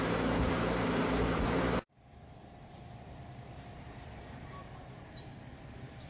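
Carrier reefer container refrigeration unit running close by: a loud steady whir with a low hum. About two seconds in the sound cuts off abruptly to a much quieter steady hum with a faint high steady tone.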